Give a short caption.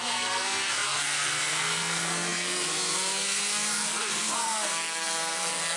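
Engines of a pack of short-track race cars running hard as the field passes close by: several engines together, loud and steady.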